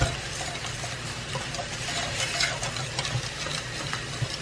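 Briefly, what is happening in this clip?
Wire whisk stirring a thick white chocolate and cream mixture in a glass bowl.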